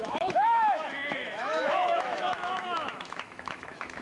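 Voices shouting and calling out over players running on an outdoor court, with scattered short knocks of footsteps. The calls are loudest in the first half and thin out near the end.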